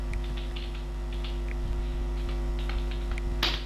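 Computer keyboard keystrokes: scattered light key clicks while a command is corrected, then one louder, sharper keypress near the end as it is entered. Under them runs a steady electrical hum.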